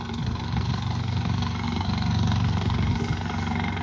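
A vehicle engine running steadily nearby, a low even hum.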